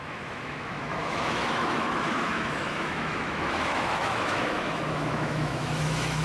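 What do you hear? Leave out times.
Road traffic passing on a street: several vehicles go by one after another, each swelling and fading away.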